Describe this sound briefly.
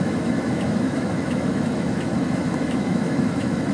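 Steady hum of distant road traffic, an even background rumble broken by a few brief gaps of silence, with a short thump a little after the first gap.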